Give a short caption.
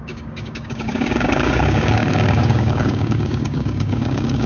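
P-51 Mustang's V12 piston engine starting.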